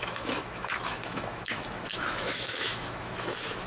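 Biting into and chewing crispy-battered fried chicken close to the microphone: the coating crunches several times with wet chewing in between.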